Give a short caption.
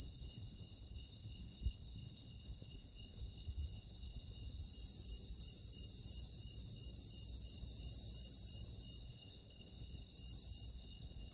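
Insect chorus, which the uploader calls cicadas: a steady, unbroken high-pitched drone with a fainter, finely pulsing trill beneath it. A low rumble runs underneath.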